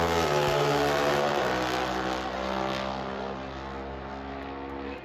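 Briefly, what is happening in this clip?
Two NHRA Pro Stock drag motorcycles, a V-twin and a Suzuki four-cylinder, running at full throttle down the strip. The engine note steps with gear changes and fades as the bikes pull away.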